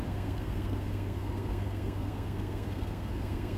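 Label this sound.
car engine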